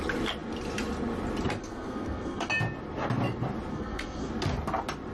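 Olive oil cooking spray hissing for the first half-second, then kitchen clatter: scattered knocks and clinks of containers and utensils being handled and set down, the loudest about three and four and a half seconds in.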